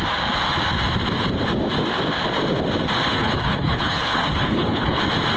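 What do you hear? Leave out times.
Wind buffeting the microphone in a loud, steady rush, with the jet engine noise of a heavy Airbus A330 landing and rolling out mixed in.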